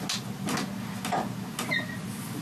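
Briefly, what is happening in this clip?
An interior wooden door being pushed shut, with a few light knocks and clicks from someone moving about.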